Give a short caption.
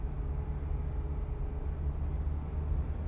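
Engine and road noise heard from inside a vehicle's cabin while driving: a steady low rumble under a humming engine tone that slowly rises and falls.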